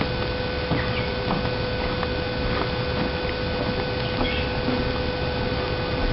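Footsteps on wooden boardwalk steps: faint light taps at walking pace, over a steady hiss and a faint steady hum.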